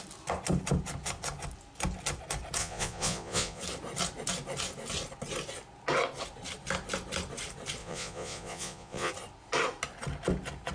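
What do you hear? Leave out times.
Chef's knife chopping garlic and fresh herbs on a wooden cutting board.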